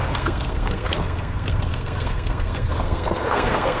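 Wind buffeting the microphone in a steady low rumble, with choppy lake water lapping along a rocky shore and scattered light ticks.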